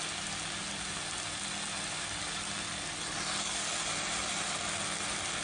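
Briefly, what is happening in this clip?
Onion-tomato masala sizzling steadily in a stainless steel frying pan.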